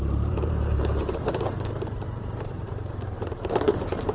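Low, steady engine hum of a motor scooter, fading somewhat after the first second, with short scuffing and rustling sounds about one and a half seconds and four seconds in.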